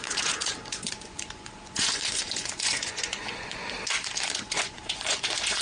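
Foil trading-card wrapper crinkling and crackling as it is handled and twisted in the hands, with a quieter stretch about half a second in and one sharp snap about three and a half seconds in.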